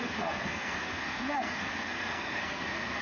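Small waterfall pouring into a rock pool: a steady rush of water, with a few brief faint voice sounds about half a second in and again near the middle.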